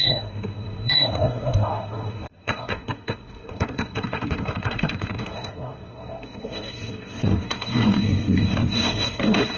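Kmart Anko 1.5-litre air fryer's touch control panel giving two short high beeps about a second apart as the temperature is stepped up. Then plastic food packaging crinkling and rustling as it is handled, with a thump a few seconds later.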